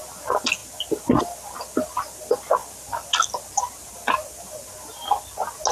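A person eating smoked chicken close to the microphone: quiet, irregular chewing with wet mouth clicks and smacks.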